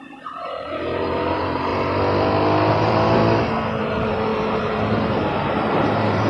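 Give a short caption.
SYM VF185 motorcycle's single-cylinder engine pulling away under throttle.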